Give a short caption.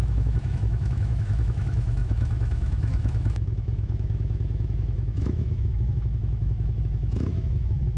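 Harley-Davidson motorcycle's V-twin engine running steadily at low speed while riding along a gravel road, with a few sharp knocks.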